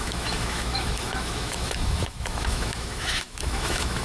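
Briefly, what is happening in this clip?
Handling noise from a handheld camera while a phone and its charging cable are worked: scattered small clicks and rustles over a steady low rumble.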